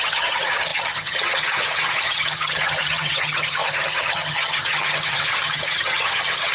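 Parboiled rice being washed by hand in a bowl of water: fingers swish and rub the grains, making steady sloshing and splashing with a fine grainy crackle.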